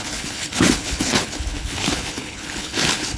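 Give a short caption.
Plastic bubble wrap crinkling and rustling as it is handled, with a few sharper crackles.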